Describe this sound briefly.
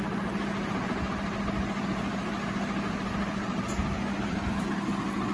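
A steady mechanical hum with an even hiss and low rumble underneath, unchanging throughout.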